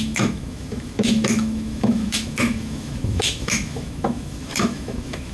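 Fingers snapping: a few people snapping out of step, a string of sharp, irregular snaps about two a second.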